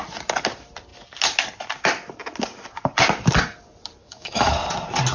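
Thin clear plastic food container being handled and opened, its lid giving several sharp separate clicks and crackles. Near the end a softer, longer rustle follows as the tub is raised to the face.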